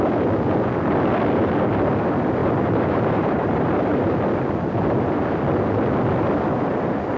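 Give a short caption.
Battle sound of an artillery barrage: explosions and gunfire running together into one dense, unbroken din at an even level.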